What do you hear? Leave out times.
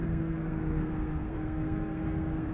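Stock exhaust of a 2021 Triumph Speed Triple 1200 RS's inline three-cylinder engine, heard on board while riding.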